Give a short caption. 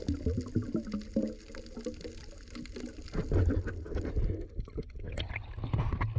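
Water sloshing and gurgling close to the microphone, with scattered knocks and bumps throughout.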